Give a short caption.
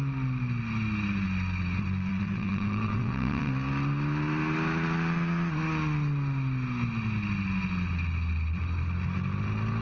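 A 190cc pit bike's single-cylinder four-stroke engine at full race pace, heard from on board. Its revs climb under acceleration, dip sharply at each gear change and fall away more slowly when braking for corners.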